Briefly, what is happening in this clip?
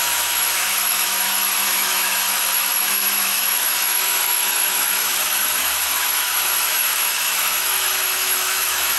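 Electric dual-action polisher with a foam pad on car paint.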